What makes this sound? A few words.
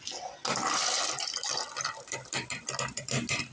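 running water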